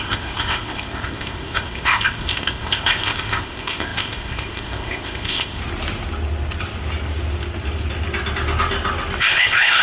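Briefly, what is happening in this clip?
A group of hamsters in a cage rustling and scrabbling in bedding and seed mix, with scattered small clicks and scratches.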